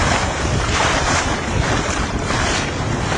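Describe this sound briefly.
Wind buffeting the microphone over water rushing and splashing along the hull of a Contessa 26 sailboat under sail: a steady rush with repeated surges.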